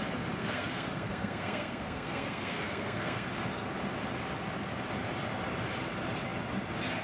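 Freight train of Falns bogie hopper wagons rolling past close by: a loud, steady rumble of wheels on rail with occasional clacks over the rail joints.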